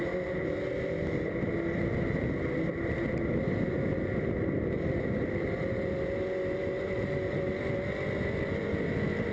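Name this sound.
race car engine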